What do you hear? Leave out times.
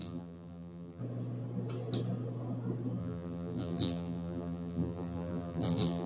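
Computer mouse clicking.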